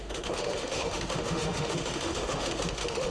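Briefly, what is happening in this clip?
Household sewing machine stitching a seam.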